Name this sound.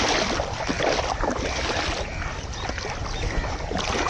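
water splashing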